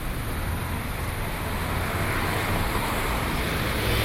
in front of the Convenience store, traffic noise, Sony PCM D50+ Soundman OKM II